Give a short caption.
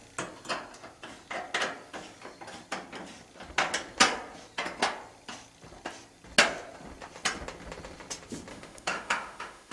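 Metal chimney pipe being handled and fitted: a run of irregular metallic knocks, clicks and short scrapes.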